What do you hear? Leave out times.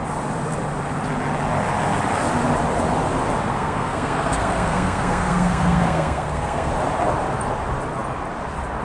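Road traffic: a vehicle passes on the avenue.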